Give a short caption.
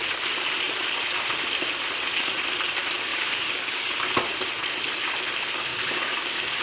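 Seared pork sizzling in the fat at the bottom of a clay cazuela under a heap of fresh quintonil greens, a steady frying hiss that slowly fades.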